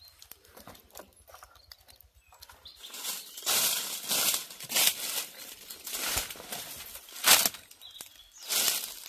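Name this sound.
dry leaves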